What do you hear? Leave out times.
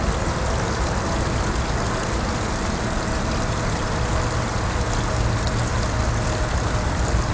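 Small garden-pond waterfall splashing steadily into the pond, with a low rumble underneath.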